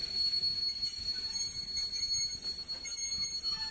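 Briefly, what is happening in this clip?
Freight train with two class 742 diesel locomotives approaching and passing, engines rumbling low and growing louder.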